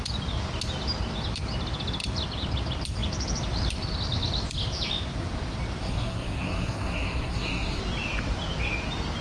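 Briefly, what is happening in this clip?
Flint and steel being struck.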